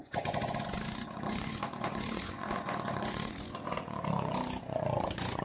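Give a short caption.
Salvaged LML scooter engine, freshly started on a homemade cultivator frame, running.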